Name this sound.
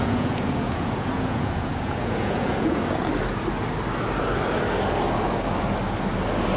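traffic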